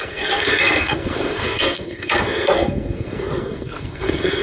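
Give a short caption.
Hands and shoes striking the rungs of a metal ladder as a hiker climbs it: irregular clanks and knocks, a few of the sharper ones ringing briefly.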